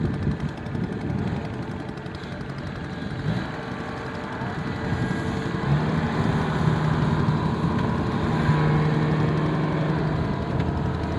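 Kubota DC-70 combine harvester's diesel engine running steadily as the machine drives into standing rice, with a steady low hum coming in about five and a half seconds in.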